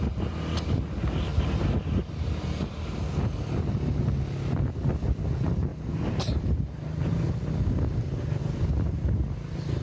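Road vehicle engines running steadily at speed, a low drone with wind rushing over the microphone, while closely following an intercity bus. A brief high-pitched sound cuts in about six seconds in.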